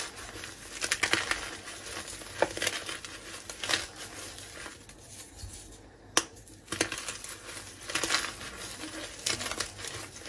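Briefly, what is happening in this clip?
Hands crushing and crumbling blocks of reformed gym chalk: an uneven run of dry crunches and crackles as the blocks break apart and powder spills.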